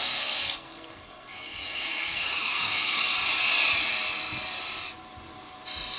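Hand-held turning tool cutting a spinning wooden finial on a wood lathe: a steady high hiss of the cut in three passes, breaking off briefly about half a second in and again around four and a half seconds in.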